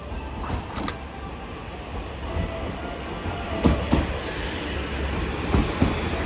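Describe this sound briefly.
Red JR West KiHa 47 diesel railcars approaching and running past at low speed, with a low diesel rumble and wheels clacking over rail joints.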